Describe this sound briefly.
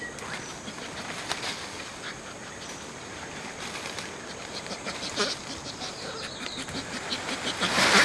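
Dry leaves and twigs rustling and crackling as young bonobos climb and move about in the forest.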